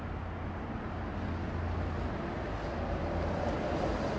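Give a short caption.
Jet airliner engines heard at a distance.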